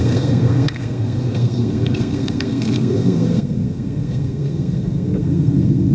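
Outdoor background noise: a steady low rumble, with a single sharp click about a second in.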